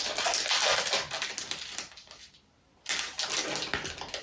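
Crinkling and rustling of a trading card pack's foil wrapper being torn open and handled, with the cards shuffled out of it; the crackle stops for about half a second midway, then resumes.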